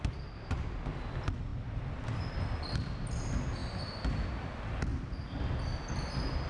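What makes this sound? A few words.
basketball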